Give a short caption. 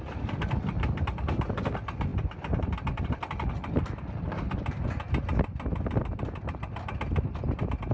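Alpine coaster sled running fast down its steel rails: a loud low rumble with rapid rattling clicks from the wheels on the track.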